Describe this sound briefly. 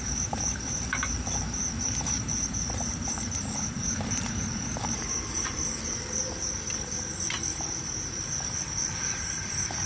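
Insects chirring with a steady, finely pulsing high trill. A few light clicks and taps come from a metal spoon scooping avocado into a steel pan.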